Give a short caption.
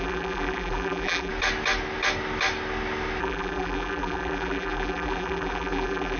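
Steady room hum with fan-like noise and a few constant low tones.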